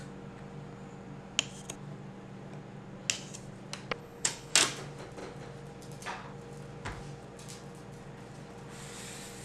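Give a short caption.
Kitchen utensils and containers handled during dessert making: scattered clicks and taps over a steady low machine hum.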